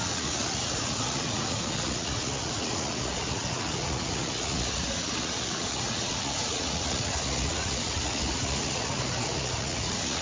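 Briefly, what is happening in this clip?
Steady rush of falling water from the memorial's granite waterfalls, with a low steady hum underneath.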